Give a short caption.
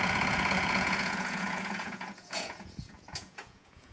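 Tractor diesel engine running steadily while it powers the scissor lift as the platform rises.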